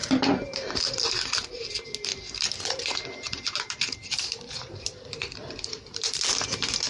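Foil Pokémon booster pack wrapper crinkling and being torn open by hand, with louder rustles shortly after the start and near the end.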